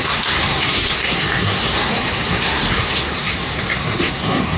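Green chillies deep-frying in hot oil in a steel kadhai: a steady sizzle with many small pops and crackles.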